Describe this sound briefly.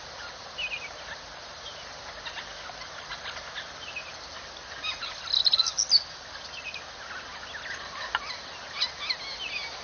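Wild birds chirping and calling in the bush: many short chirps and trills over a faint steady hiss.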